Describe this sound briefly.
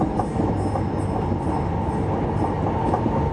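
Steady running noise of an SJ 3000 (X55) electric multiple-unit train at speed, heard inside the passenger car: a continuous low rumble of wheels on rail.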